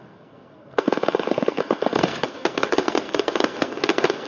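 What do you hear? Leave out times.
Aerial fireworks bursting.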